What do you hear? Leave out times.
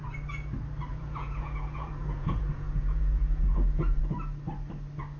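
Marker squeaking and scratching on a whiteboard in many short strokes as words are written, over a steady low electrical hum.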